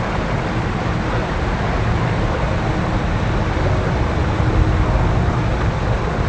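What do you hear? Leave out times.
Wind buffeting the camera microphone by open water: a steady low rumble and rush that grows gradually louder.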